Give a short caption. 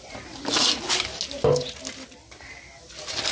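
Lumps of charcoal scraping and clinking as they are gathered by hand from a stone fire hearth into a metal pan: an irregular run of small clicks and clatters.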